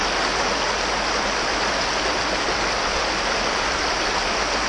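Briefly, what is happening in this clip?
Small rocky brook running over stones and riffles: a steady, even rush of water.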